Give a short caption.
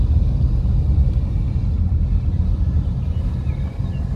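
Car running along the road, heard from inside the cabin.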